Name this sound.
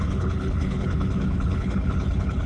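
truck engine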